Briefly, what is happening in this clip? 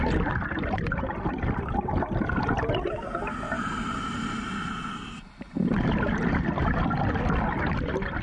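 Scuba diver breathing through a regulator, heard underwater close to the camera.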